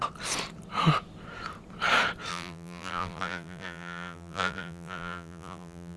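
A man breathing hard in short, uneven gasps and pants, about a dozen breaths, over a faint steady hum.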